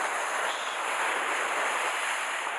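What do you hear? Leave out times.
Sea surf washing and foaming over rocks just below, a steady rush of white water.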